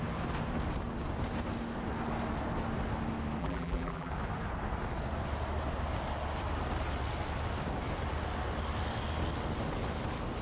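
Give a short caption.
Peterbilt 362 cabover semi truck under way on the road: a steady drone of the diesel engine mixed with wind and road noise.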